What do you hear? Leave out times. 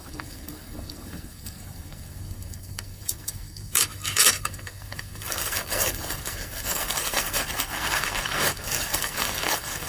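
Hot pot broth simmering and bubbling in a frying pan on a small stove.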